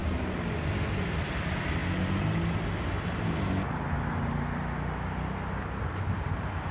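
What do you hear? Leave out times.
Steady road traffic on a busy multi-lane city road: cars and vans passing with engine hum and tyre noise.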